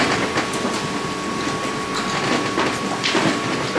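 Steady low rumble with scattered light knocks and shuffling from people moving about, over a faint steady hum.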